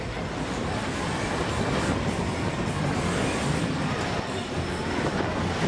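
Disco Train fairground ride cars running fast around their track: a steady rumble and clatter of the wheels on the rails.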